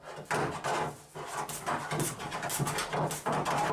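Irregular scraping, rubbing and light knocks as trim is worked by hand onto the cut sheet-metal edge of a car body to make a safety edge.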